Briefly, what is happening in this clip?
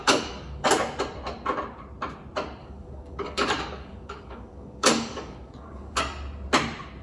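Phillips screwdriver clicking and scraping in the metal height-adjustment fitting of an IKEA drawer front, as the screw is found by feel and turned.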